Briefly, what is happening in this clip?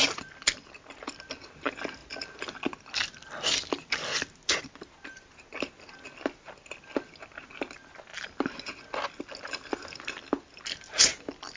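Close-miked biting and chewing of a slab of Spam luncheon meat dipped in sauce.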